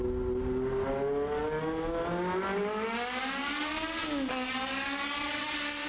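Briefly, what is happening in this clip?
Honda CBX750's carbureted, air-cooled inline four-cylinder engine revving hard under acceleration.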